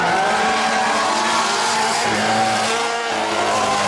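Two drift cars' engines held at high revs, their pitch rising and falling with the throttle, over the hiss and squeal of tyres spinning sideways through a corner in a tandem drift.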